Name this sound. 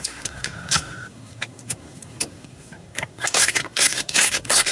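slime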